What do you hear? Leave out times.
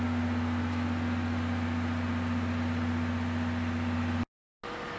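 Steady electrical hum from a stopped electric train's onboard equipment, with one tone that slowly falls in pitch.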